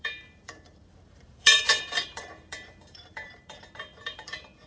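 Sharp metallic clinks and ringing taps as the handle of a small red frame press is fitted and worked, with a Rotax 912 ULS gearbox held in the press. The clinks come irregularly, several a second, and the loudest cluster is about one and a half seconds in.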